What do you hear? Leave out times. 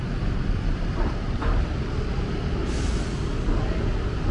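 City street ambience: a steady low rumble of road traffic.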